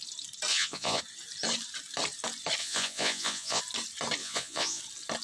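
Metal spatula scraping and knocking against a steel wok, about two to three strokes a second from about half a second in, stir-frying onion and garlic over a light sizzle.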